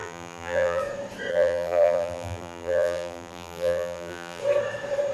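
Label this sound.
pet animal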